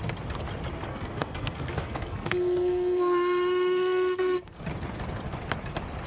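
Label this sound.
steam whistle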